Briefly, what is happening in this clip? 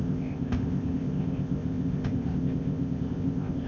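Steady cabin noise of a Boeing 787-9 in flight: the rumble of its GEnx-1B turbofans and the airflow over the fuselage, with a constant low hum running through it.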